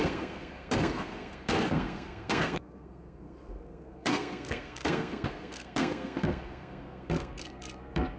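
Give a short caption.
30 mm cannon rounds bursting on target tanks: a long, irregular string of sharp bangs, each with an echoing tail.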